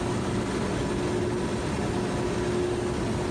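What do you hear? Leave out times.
A Warman 8/6 EAH slurry pump running, heard close to its packing gland: loud, steady mechanical noise with a steady hum.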